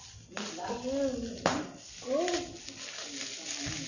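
Plastic bubble wrap crinkling and rustling as it is pulled off a boxed set of books, with two sharper crackles in the first two seconds.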